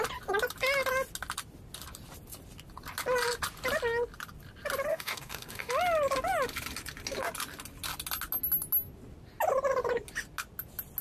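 A baby babbling in short high-pitched calls, one of them wavering up and down, with sharp clicks and rustling as a plastic shape-sorter activity cube and wrapping paper are handled.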